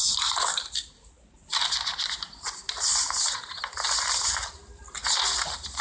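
Cloth and paper rustling and crinkling as a bundle is handled and unwrapped, in irregular stretches with a short pause about a second in and another near the end.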